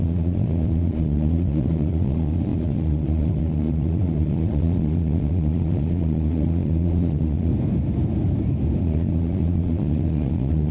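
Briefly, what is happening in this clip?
Steady cabin noise of a Boeing 767-400ER airliner in flight: a constant low rumble of its GE CF6-80C2 jet engines and airflow heard inside the cabin.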